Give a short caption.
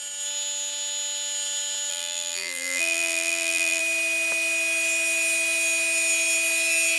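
Axminster variable-speed wood lathe starting up and running with a steady motor whine that steps up in pitch several times, while a gouge cuts into the spinning spalted wood blank with a hissing scrape.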